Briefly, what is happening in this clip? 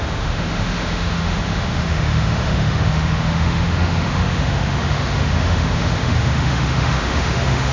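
Steady low rumble of road traffic, its level rising and falling slightly as vehicles pass.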